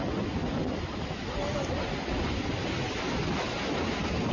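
Wind buffeting the microphone over sea waves washing and splashing against concrete tetrapods, a steady rushing noise without any rhythm.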